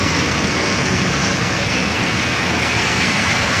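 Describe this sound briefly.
Light cargo trucks passing close by one after another through a sharp bend, with engine noise and steady road noise.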